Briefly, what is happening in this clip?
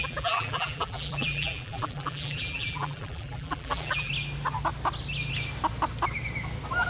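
Poultry calling again and again.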